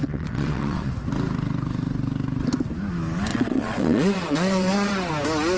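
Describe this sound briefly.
Dirt bike engine revving hard off-road.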